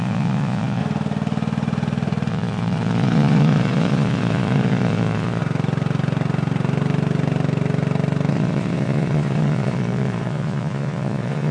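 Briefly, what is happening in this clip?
Honda ATV engine running under heavy load as the quad pushes through a muddy forest stream.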